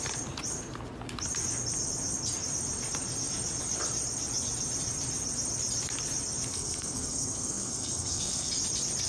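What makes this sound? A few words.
paper bag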